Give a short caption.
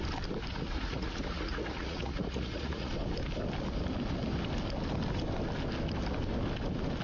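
Wind buffeting the microphone, mixed with the rumble and rattle of mountain-bike tyres on a gravel forest road during a descent.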